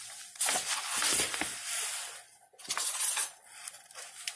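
Metal spoon stirring dry flour in a bowl, scraping and clinking against the bowl. It comes in two bunches of strokes, one about half a second to one and a half seconds in and a shorter one about three seconds in.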